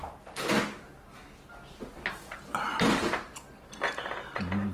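Tableware clatter while eating: chopsticks and utensils knocking against a shallow pan, plates and glasses in a few short bursts.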